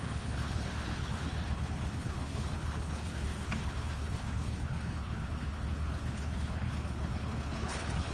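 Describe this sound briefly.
Car running at low speed, heard from inside the cabin as a steady low rumble with road noise, and a couple of faint clicks.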